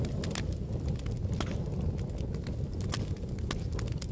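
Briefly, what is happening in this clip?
Wood fire burning in a fireplace.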